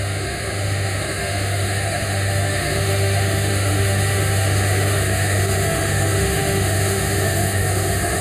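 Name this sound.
tractor engine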